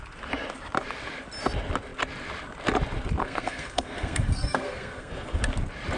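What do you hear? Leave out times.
Mountain bike riding over rough trail: wind buffeting the microphone in low gusts, with frequent sharp clicks and rattles from the bike jolting over bumps.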